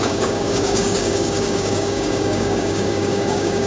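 Steady low mechanical hum with a few faint steady tones and no distinct events: room tone of running machinery.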